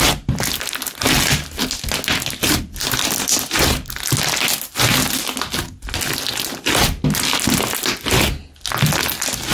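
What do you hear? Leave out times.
Crunchy slime packed with foam beads being stretched, folded and squeezed by hand: dense crackling and popping of the beads and trapped air, coming in bursts with each squeeze and pull, with short pauses between.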